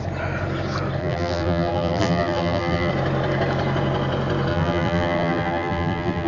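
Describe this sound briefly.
Ford F-550 flatbed tow truck's engine idling steadily.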